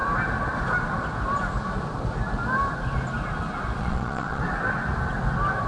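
A few geese honking as they fly over, faint, with many short calls scattered through.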